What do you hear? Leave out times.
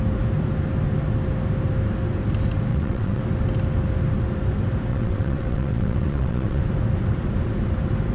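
Steady cabin noise of a Boeing 787-9 airliner in flight: an even rush of airflow and engine noise, heaviest in the low end.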